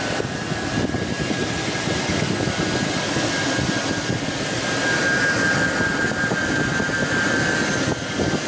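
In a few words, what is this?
car engine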